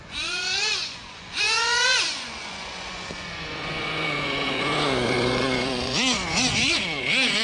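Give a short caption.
Traxxas Jato 3.3's two-stroke nitro engine running and being revved.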